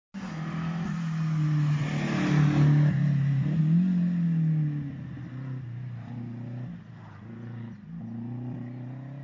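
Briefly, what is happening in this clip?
Slalom race cars passing close, one after another, with the engine note climbing and dropping through throttle and gear changes and loud tyre noise on the tarmac.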